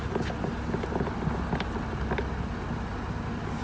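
A few light, scattered clicks and taps as the ball of a Carolina Metal Master mirror ball mount is threaded on by hand, over a low steady hum.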